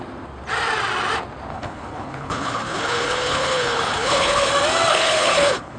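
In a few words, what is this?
power drill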